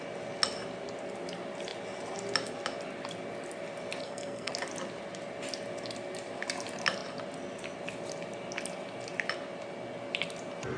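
Silicone spatula folding chopped fruit through a creamy dressing in a glass bowl: soft wet squishing with irregular light clicks and taps against the glass. A steady hum runs underneath.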